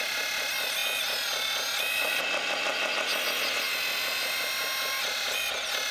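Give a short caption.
Electric drive motors of a 1/14 scale RC model machine whining, the pitch falling and rising again and again as the machine speeds up and slows down.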